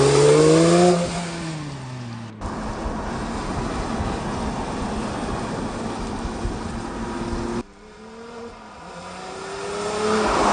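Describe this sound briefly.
A 2019 Porsche 911 Speedster's naturally aspirated 4.0-litre flat-six engine driving hard.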